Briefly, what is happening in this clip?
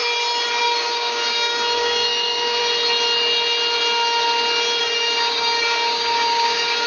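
Wood router used as the spindle of a homebuilt CNC router, running at high speed and cutting into a fibreboard panel: a steady high whine with many overtones over a rough cutting hiss.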